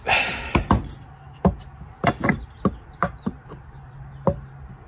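A hammer strikes a wooden block held against a Jeep Cherokee XJ blower motor, tapping to work loose the flange stuck on the motor. A short rustle comes first, then about ten sharp knocks in an uneven rhythm, the strongest about one second and three seconds in.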